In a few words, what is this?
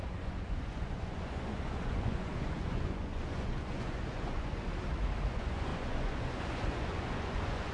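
ocean waves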